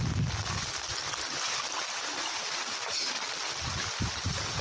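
Muddy floodwater rushing past in a steady hiss, with low buffeting on the microphone near the start and again about four seconds in.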